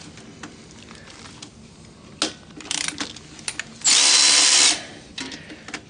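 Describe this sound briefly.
Cordless electric ratchet spinning out the front Brembo brake caliper mounting bolts with a 10 mm 12-point socket, in three runs of a steady motor whine.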